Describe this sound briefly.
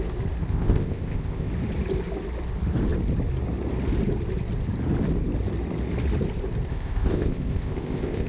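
Single rowing scull under way: water rushing along the hull and wind buffeting the deck-mounted microphone.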